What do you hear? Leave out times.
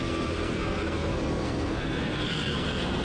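Racing kart engine running hard through a lap, its pitch rising and falling as it accelerates out of corners and slows into them. It is loud throughout, with a few short bursts of higher hiss.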